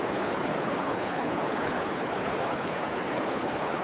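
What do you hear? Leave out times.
Steady, even rushing noise of the kind running water or wind makes, with no rise and fall.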